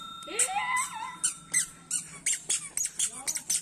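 A toddler's squeaker shoes squeak in a quick run of short chirps as she walks, about five or six a second in the second half. Earlier, a child's brief voice and a steady high tone are heard.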